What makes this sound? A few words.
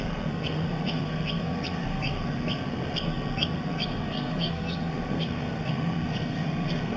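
chirping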